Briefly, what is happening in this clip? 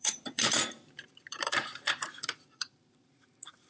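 Glass culture tubes with metal caps clinking and knocking as one is uncapped and drawn from a test-tube rack.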